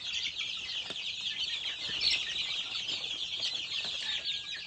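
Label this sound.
chicks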